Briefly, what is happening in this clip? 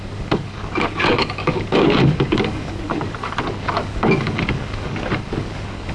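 Padlock and metal door bolt rattling and clicking as a key is worked in the lock of a bolted door.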